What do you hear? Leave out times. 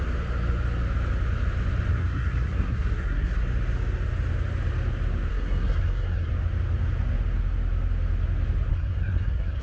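Steady road-traffic rumble from a city street, a constant low drone with no pauses.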